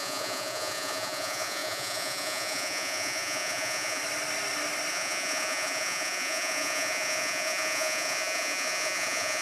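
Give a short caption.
CNC router spindle running at high speed while its carving bit cuts a relief pattern into a wooden board: a steady, high machine whine over the cutting noise.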